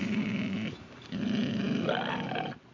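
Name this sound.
dog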